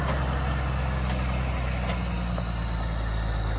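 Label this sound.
truck engine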